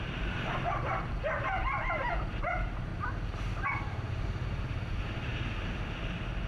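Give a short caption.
Motorcycle engine running at riding speed under steady wind noise.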